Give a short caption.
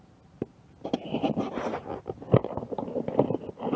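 Handling noise from a head-mounted action camera being moved.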